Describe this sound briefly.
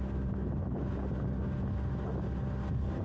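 Outboard motor of a small aluminium water-taxi boat running steadily under way, a constant low drone, with wind on the microphone and a few brief knocks.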